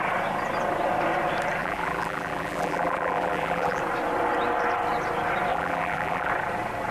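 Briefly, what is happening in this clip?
Steady engine drone, an even hum that swells and eases slightly, with faint voices.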